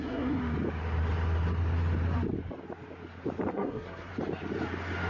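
An open-sided tourist road train running, heard from one of its carriages: a low steady drone with knocks and rattles and some wind. The drone drops away about halfway through.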